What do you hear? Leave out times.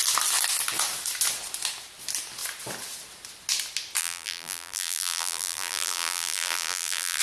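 Wrapper of a baseball card pack crinkling and tearing as it is pulled open by hand, in irregular crackles.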